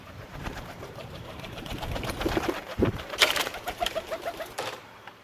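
Pigeons cooing, with a flurry of sharp wing flaps about three seconds in, followed by a quick run of short notes that stops about a second before the end.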